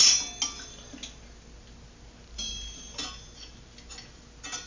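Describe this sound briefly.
A steel circular saw blade clinks and scrapes against the arbor and table-saw parts as it is slid onto the arbor by hand.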